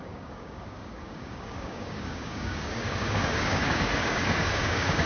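Regional passenger multiple-unit train approaching and passing at speed: the rush and rumble of its wheels on the rails grows from about two seconds in and is loud from the middle on.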